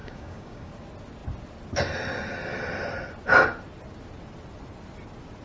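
A distressed man's breathing: a long, ragged breath starting about one and a half seconds in, then a short, sharp, loud gasp.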